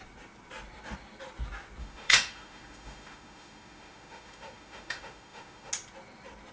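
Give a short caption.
Golden retriever panting in short quick breaths.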